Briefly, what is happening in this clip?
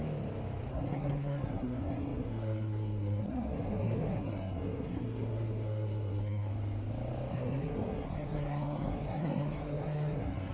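ATV engine running under way on a rough gravel trail, its pitch rising and falling several times as the throttle opens and closes.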